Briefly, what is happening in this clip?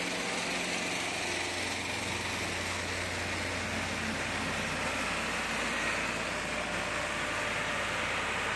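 Diesel engines of a Mahindra 585 DI and a Farmtrac 45 tractor running hard under load as the two pull against each other in a tractor tug-of-war.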